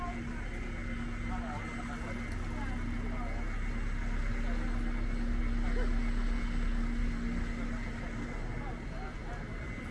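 A double-decker bus passes close by in city street traffic, with a low engine rumble that swells to its loudest about six seconds in. A steady hum runs under it and stops near the end, with passers-by chattering in the background.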